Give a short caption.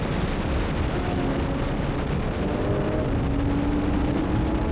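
A sports car's engine running at speed on a road course, over a dense rush of low noise.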